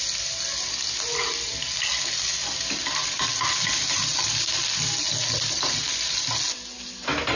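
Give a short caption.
Sliced ginger and garlic sizzling in hot oil in a small nonstick wok, frying until fragrant.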